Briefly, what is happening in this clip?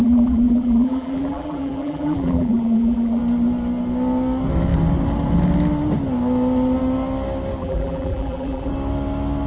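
Honda S2000's 2-litre four-cylinder engine heard from inside the cockpit, running hard under race acceleration. Its pitch climbs through each gear and falls sharply at every upshift.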